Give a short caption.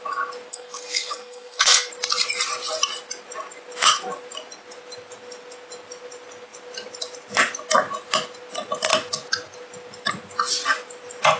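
Small watchmaking hand tools working on a chronograph movement: irregular light clicks and taps of metal on metal, with a few brief scrapes.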